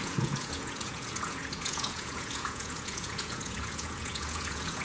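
Steady background hiss with no distinct events.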